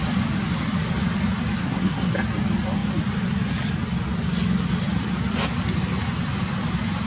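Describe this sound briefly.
Steady outdoor background noise: a low rumble with a hiss above it and a few faint clicks, unchanging throughout.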